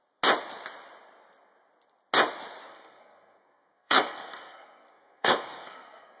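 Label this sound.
rifle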